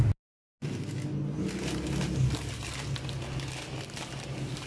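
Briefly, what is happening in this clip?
Water boiling in a stainless steel pot, a steady low rumble with bubbling.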